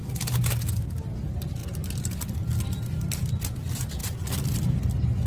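Secondary winding being pulled off a toroidal transformer by hand: irregular crinkling and clicking of wire and insulation, over a steady low hum.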